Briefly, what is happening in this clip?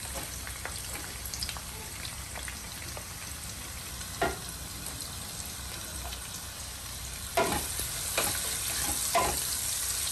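Hot oil sizzling in a square nonstick pan.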